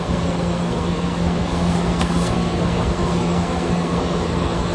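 Steady low hum and rumble of idling vehicles and street noise, with one constant low drone throughout.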